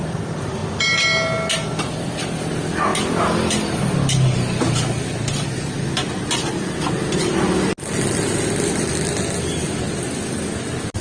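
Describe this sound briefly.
A metal spatula clanging and scraping in a large wok while fried rice sizzles as it is stir-fried. Street traffic comes first, before the clanging starts.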